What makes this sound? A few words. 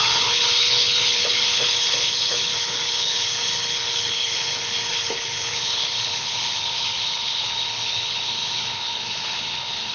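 electric drill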